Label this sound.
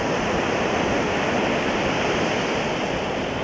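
outdoor ambience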